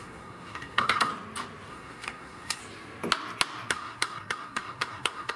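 Sharp metallic taps at a square profile pipe and its clamp: a few scattered knocks, then about halfway through an even run of taps, about three a second.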